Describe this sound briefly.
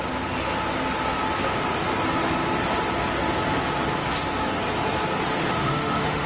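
Class 66 diesel-electric locomotive running as it passes close by at the head of a container train; its two-stroke V12 diesel engine gives a steady mix of tones.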